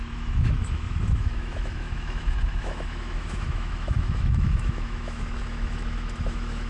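An engine running steadily at idle, with several low gusts of wind buffeting the microphone.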